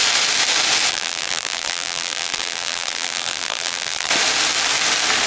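Smashed beef burger patties and fajita peppers and onions sizzling on a hot Blackstone flat-top griddle, a steady frying hiss. A single light tick about three seconds in.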